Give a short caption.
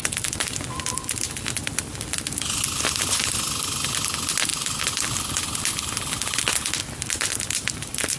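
Wood campfire crackling and popping: irregular sharp snaps over a low steady burning sound.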